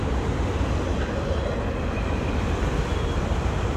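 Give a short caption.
Cars of a CSX auto-rack freight train rolling past close by: a loud, steady rumble of steel wheels on rail.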